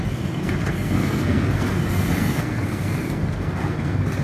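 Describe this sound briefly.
Onion weighing and net-clipping line running: red onions tumbling through the stainless-steel buckets and gates of an AFFELDT AVN 112 weigher, with a steady mechanical clatter and rumble.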